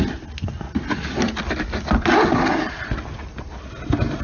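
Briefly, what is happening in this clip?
Cardboard packaging being cut and torn open by hand.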